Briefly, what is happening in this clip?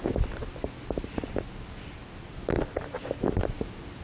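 Scattered, irregular light knocks and scuffs, like footsteps and handling noise. There is no steady engine running.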